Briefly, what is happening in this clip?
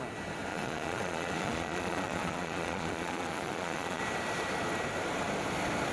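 Kubota DC-105X rice combine harvester running steadily as it cuts, its V3800 diesel engine working under load.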